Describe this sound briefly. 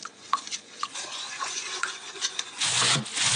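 Wooden spoon stirring chili-flake seasoning in a stainless steel bowl.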